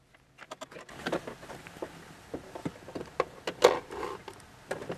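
Irregular clicks and knocks of a short-throw shifter being worked down into place in a Fox-body Mustang's console, starting about half a second in with a few louder knocks among them.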